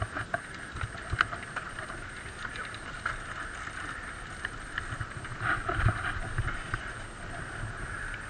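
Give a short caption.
Downhill mountain bike rolling off over loose gravel and onto tarmac: tyres crunching on the stones and the bike rattling.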